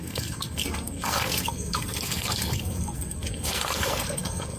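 Shallow canal water splashing and trickling as hands grope through it for prawns, with two louder splashes, about a second in and just before four seconds.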